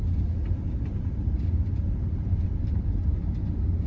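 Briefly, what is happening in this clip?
Campervan driving along at steady speed: an even, low road-and-engine rumble.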